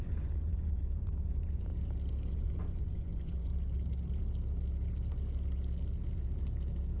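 Fishing boat's engine running steadily: a low, even rumble.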